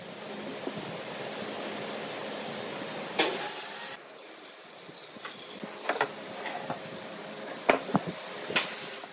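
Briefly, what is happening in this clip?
Woodworking shop sounds that change abruptly several times.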